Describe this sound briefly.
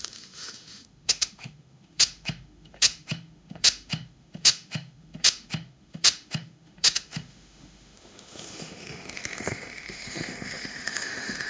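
Close-miked ASMR trigger sounds on a 3Dio binaural microphone: a brush crackling over the microphone's ear.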